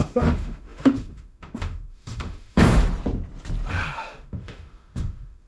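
Irregular knocks and thumps, with the loudest thump about two and a half seconds in; no engine is running.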